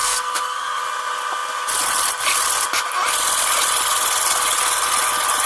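A rag rubbing dark stain onto a wooden flintlock pistol stock, with a few light handling knocks, over a steady background hiss and faint high hum.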